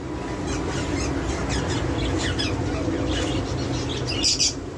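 African grey parrot making short chirps and squawks, with the loudest calls about four and a half seconds in.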